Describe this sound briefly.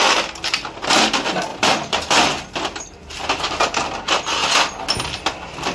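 Steel bolts clinking against each other and against the aluminium crankcase of a 200cc loader rickshaw engine as they are handled and fitted into the case during assembly: irregular metallic clicks and taps.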